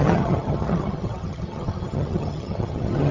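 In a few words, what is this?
thunderstorm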